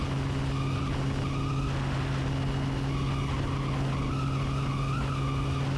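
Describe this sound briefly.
Kodiak single-engine turboprop with a Pratt & Whitney PT6A engine, in cruise flight. Its propeller gives a steady, unbroken low drone under a rush of wind, heard from a camera mounted outside on the wing. Faint wavering whistles come and go above the drone.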